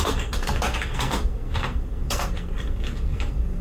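Typing on a computer keyboard: a run of irregularly spaced keystrokes, fairly quiet.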